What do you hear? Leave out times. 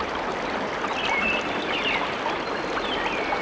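Stream babbling steadily.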